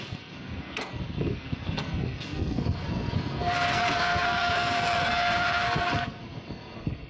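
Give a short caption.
Automatic wood handle sanding machine running: a few sharp clunks as a wooden handle is clamped in.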